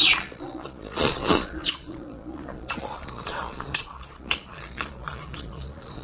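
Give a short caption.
Close-miked chewing of a large steamed chicken momo, with wet mouth sounds and small clicks and smacks of the lips and tongue.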